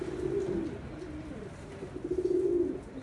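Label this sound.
pigeon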